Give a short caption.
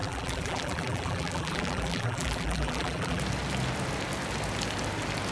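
Steady rain, with many separate drops ticking over a low rumble.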